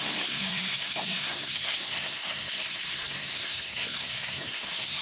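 Chicken pieces frying in hot oil in a steel wok, with a steady sizzle, as they turn golden brown.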